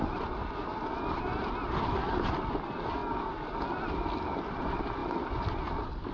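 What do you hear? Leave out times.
Mountain bike riding over rough trail: a steady rumble of tyre and ground noise with constant small knocks and rattles from the bike, and wind buffeting the microphone.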